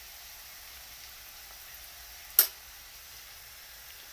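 Onion-and-spice masala sizzling steadily in hot oil in an aluminium kadhai, with one sharp knock about two and a half seconds in.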